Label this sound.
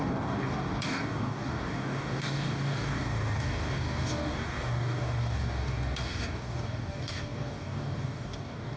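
spoon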